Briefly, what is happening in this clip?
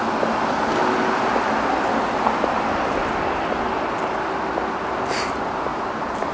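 Street traffic with one motor vehicle passing close.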